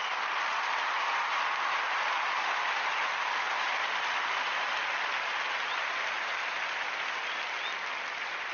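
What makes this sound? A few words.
applause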